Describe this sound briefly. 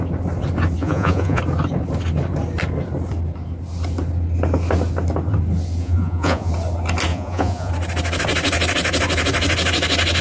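Metal parts of a wire cutter clicking and tapping as they are handled in a vise, with two sharp ticks.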